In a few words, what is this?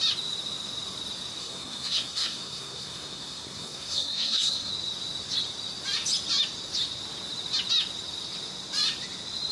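birds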